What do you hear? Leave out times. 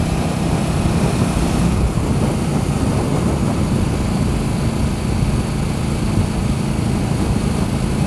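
Motorcycle engine running at a steady cruise, a constant low drone mixed with rushing road and wind noise.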